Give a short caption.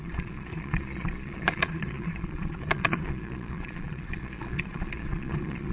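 Mountain bike ridden over a rough grassy trail: a steady low rumble of wind and rolling on the mounted camera's microphone, with frequent clicks and knocks as the bike rattles over bumps.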